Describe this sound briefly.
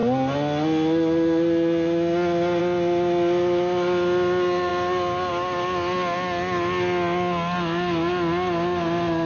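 Modified pulling garden tractor's engine revving in a few quick blips.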